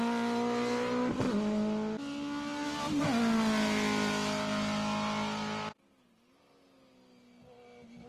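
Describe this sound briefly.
Group CN sports-prototype race car engines revving hard and shifting up through the gears, pitch climbing and dropping back with each change, across several separate runs.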